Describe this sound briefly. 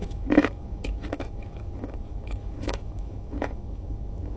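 A person chewing Kurkure corn puffs with the mouth close to the mic: irregular crisp crunches and crackles.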